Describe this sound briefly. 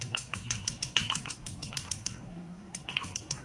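Green chillies being pounded in a stone mortar with a stone pestle.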